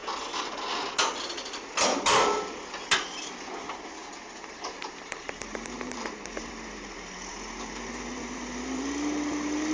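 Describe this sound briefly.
Tanker truck's diesel engine labouring in mud.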